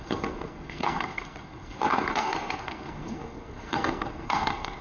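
Frontenis rally: the rubber ball is struck by rackets and smacks against the fronton wall, about six sharp impacts spaced unevenly, some coming in quick pairs.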